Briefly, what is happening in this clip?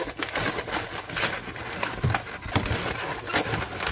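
Latex 260 modelling balloons rubbing and squeaking against each other and the hands as an orange balloon is twisted into a loop bubble, with many irregular short squeaks and crackles.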